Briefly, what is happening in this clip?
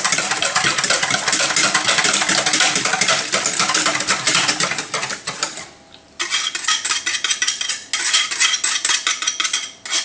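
Wire balloon whisk rattling quickly against the sides of a stainless steel mixing bowl as egg yolks are whisked into custard filling.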